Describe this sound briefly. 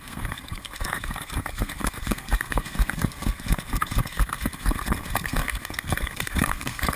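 Running dog's footfalls and the jolting of the GoPro strapped to it, heard up close as a dense, uneven run of thumps and knocks with each stride.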